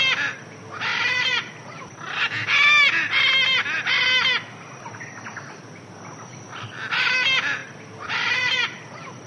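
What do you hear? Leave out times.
Birds calling.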